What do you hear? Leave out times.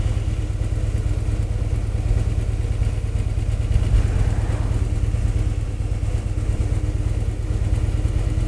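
Touring motorcycle engine heard from the rider's seat while riding, running quietly at light throttle.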